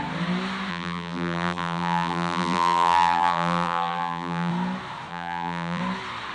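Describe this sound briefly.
A car doing donuts: its tyres squeal continuously as they spin, and the engine revs hard in short, repeated pulses.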